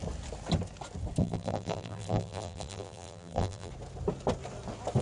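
Large raindrops striking a car's body and windows in irregular knocks and thumps, several a second, during a thunderstorm.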